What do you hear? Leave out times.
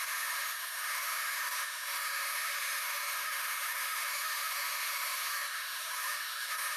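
Disc sander running steadily with a whine, while a small piece of wood is pressed against the spinning abrasive disc, giving a continuous sanding hiss that dips briefly a few times.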